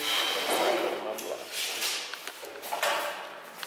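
Wooden 2x6 boards being handled and set on a miter saw stand: irregular wood-on-wood knocks and scraping, with no saw running.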